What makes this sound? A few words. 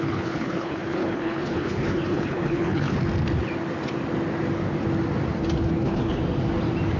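engine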